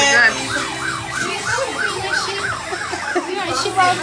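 A siren-like wail: a high tone sweeping up and down quickly, about three times a second, over a few seconds.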